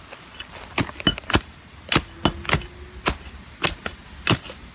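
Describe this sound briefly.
Hatchet chopping through the roots of a Kaizuka juniper stump.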